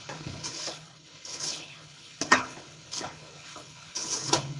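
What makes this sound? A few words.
stirring pot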